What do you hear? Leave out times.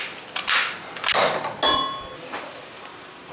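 Kitchen knife chopping red onion on a cutting board.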